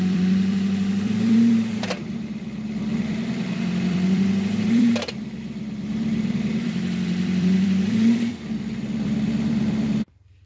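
A 2010 Chevy Duramax's 6.6-litre V8 turbodiesel running at idle, its pitch rising briefly three times as the throttle is blipped, with two sharp clicks. The engine sound cuts off abruptly near the end.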